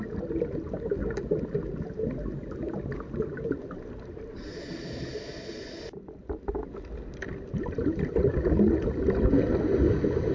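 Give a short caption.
Underwater sound picked up through a diving camera's housing: a constant muffled rumble of water and scuba bubbles.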